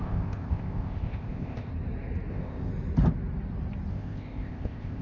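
A steady low vehicle hum, with one sharp click about three seconds in as the rear hatch of a 2019 Subaru Crosstrek is unlatched and lifted open.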